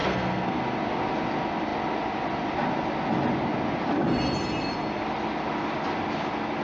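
Automatic potato chips frying machine running with a steady mechanical hum and whine. There is a click about half a second in, then a knock and a brief high squeal of metal near the middle.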